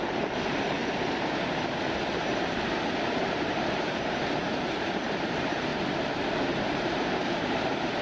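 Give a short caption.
Steady rush of water pouring over a low concrete weir and churning in the pool below it.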